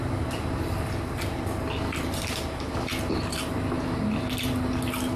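A person biting into and chewing a mouthful of chicken burger, with irregular small mouth clicks and smacks.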